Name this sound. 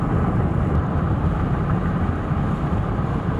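road traffic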